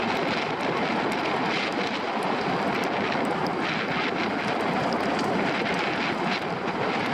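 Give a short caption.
Wind rushing over the microphone of a downhill skier, mixed with the steady scraping hiss of skis sliding on snow.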